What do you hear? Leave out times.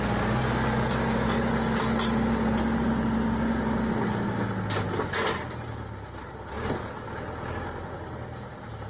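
John Deere 5510 tractor's diesel engine running as the tractor drives off.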